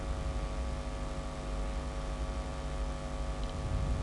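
Steady electrical mains hum with a faint buzz.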